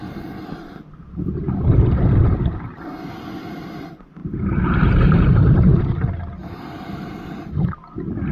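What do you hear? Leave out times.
Scuba diver breathing through a regulator underwater: a long hissing inhale with a faint whistle in it.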